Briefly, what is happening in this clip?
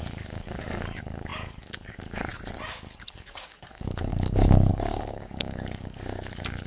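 Kitten eating wet tuna cat food from a bowl close to the microphone.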